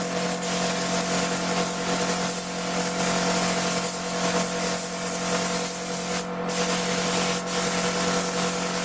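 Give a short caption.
Compressed-air paint spray gun spraying acrylic paint onto a plastic car bumper: a steady hiss of air and atomised paint over a steady hum.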